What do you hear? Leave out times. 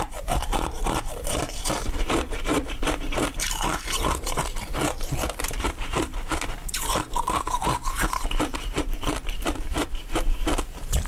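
Ice pieces frozen with basil seeds scraping and clicking against one another and the bowl as fingers pick through them: a dense, continuous run of crackly clicks and scrapes.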